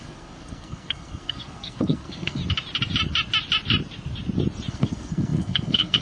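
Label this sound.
animal calls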